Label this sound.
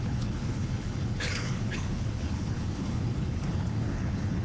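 airliner cabin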